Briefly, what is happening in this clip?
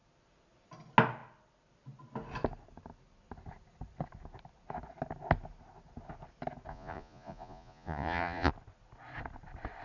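A kitchen utensil scraping, tapping and knocking against a stainless steel mixing bowl of whipped egg-white mixture.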